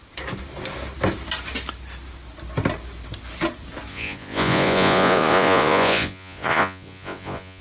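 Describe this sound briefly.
Knocks and clicks as small feet are pressed onto the corners of a benchtop metal bandsaw's base and the machine is shifted about on a wooden table.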